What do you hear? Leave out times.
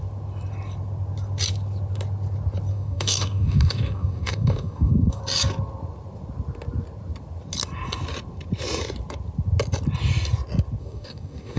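A small hand tool scraping and digging into soil inside the hollows of concrete cinder blocks, with irregular short scrapes and clicks of metal against concrete and grit. A steady low hum runs underneath.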